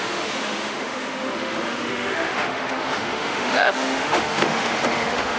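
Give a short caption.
A motor vehicle engine running steadily, under open-air noise.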